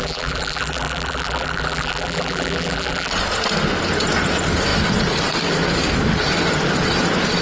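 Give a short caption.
Bicycle rolling along pavement.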